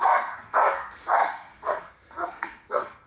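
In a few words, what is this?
dog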